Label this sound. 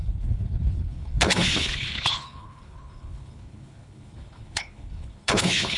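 rifle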